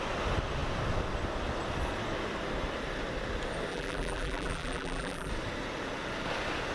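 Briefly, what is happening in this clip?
Motorcycle riding in city traffic: steady wind rush on the microphone over the engine and the noise of surrounding vehicles.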